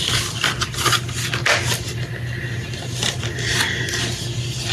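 Plastic DVD and Blu-ray cases being handled, with scattered small clicks and rustles and one sharper click about one and a half seconds in. A steady low hum runs underneath.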